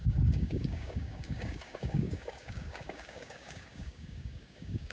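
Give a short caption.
Irregular low rumbles and thumps with some rustling, the kind of wind and handling noise a phone microphone picks up outdoors.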